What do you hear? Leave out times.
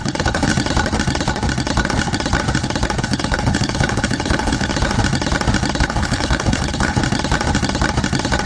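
Servo-driven wooden percussion modules of a robotic rhythm machine beating rapidly together, making a dense, continuous clattering roll of wooden strikes.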